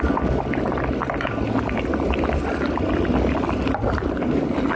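Pot of water at a rolling boil with spaghetti in it, bubbling and popping with many small clicks over a low rumble, while a ladle stirs the spaghetti.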